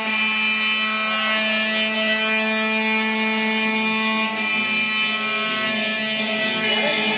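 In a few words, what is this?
goal horn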